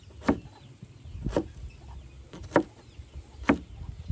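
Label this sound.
chopping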